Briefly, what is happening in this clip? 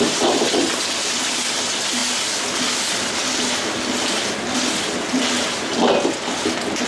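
Eggs sizzling loudly in hot oil in a wok over a gas flame, with a metal ladle scraping and clinking against the wok.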